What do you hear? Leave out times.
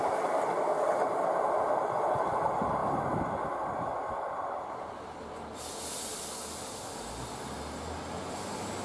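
ScotRail Class 153 diesel multiple units passing at speed, with loud wheel-on-rail noise.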